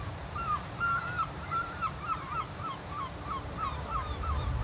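A gull calling, a run of a dozen or so short, sharp notes that quicken after the first few, over a low, steady rumble of surf.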